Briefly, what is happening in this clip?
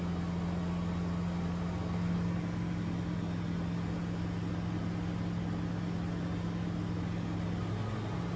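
Light aircraft's piston engine and propeller running at a steady cruise, a loud, even drone heard from inside the cabin.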